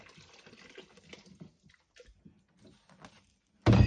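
Water poured from a plastic jug into a steel stockpot, topping up a water-bath canner, trailing off within the first second or so, followed by light knocks. Near the end, a short, loud, heavy thump.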